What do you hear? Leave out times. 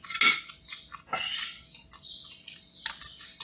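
A metal fork clinking and scraping on a plate: a few sharp clinks with soft scrapes and eating noises between them.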